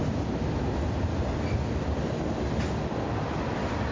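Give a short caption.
Freight train cars rolling steadily along the rails: a continuous rumble and wheel noise.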